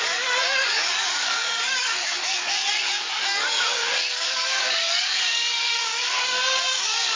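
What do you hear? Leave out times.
Several 1/8-scale nitro RC buggy engines running at once, their high-pitched whines overlapping and repeatedly rising and falling as the buggies accelerate and slow through the course.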